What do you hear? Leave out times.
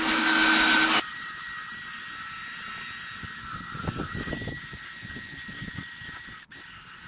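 Cordless drill spinning a wet 800-grit sanding disc against a plastic headlight lens, sanding off yellowed haze.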